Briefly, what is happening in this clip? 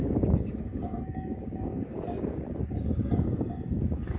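Bells on a herd of goats clinking at irregular moments, over a steady low rumble.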